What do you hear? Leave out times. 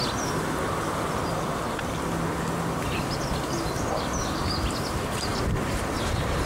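Tibetan mastiff puppies playing together, with occasional small dog noises, over scattered short high-pitched chirps.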